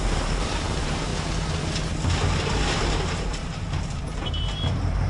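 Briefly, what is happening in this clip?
Heavy truck driving on a dirt and gravel road: a steady, loud low engine rumble with tyre and road noise, and wind on the microphone.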